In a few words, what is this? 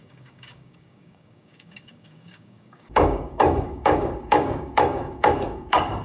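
ratchet wrench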